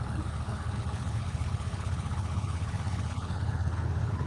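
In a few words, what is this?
golf cart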